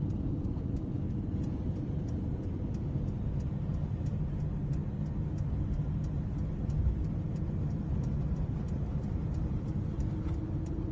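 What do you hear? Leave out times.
Car cabin noise while driving: a steady low rumble of engine and tyres on the road. Over it.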